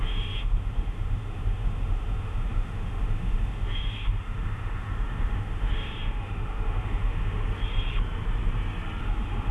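Barn owl giving four short raspy hissing calls a few seconds apart, over a steady low rumble.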